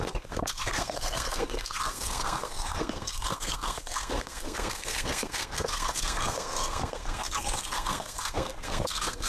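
Close, dense crunching and crackling of freezer frost being chewed, along with a spoon scraping and scooping the powdery ice in a metal bowl.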